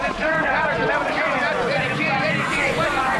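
Speech: a man's voice commentating on a BMX race, the words unclear.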